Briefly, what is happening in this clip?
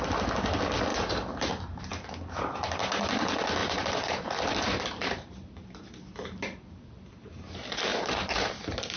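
Plastic bag of shredded cheese crinkling and rustling as it is opened and shaken out into a plastic measuring cup.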